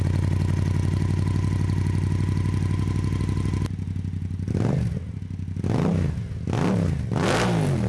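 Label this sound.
motorcycle engine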